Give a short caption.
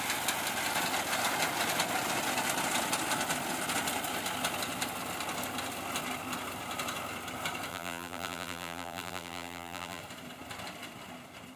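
Fiat Ghazi 65 hp tractor engine running under load while its front-mounted reaper cuts standing wheat.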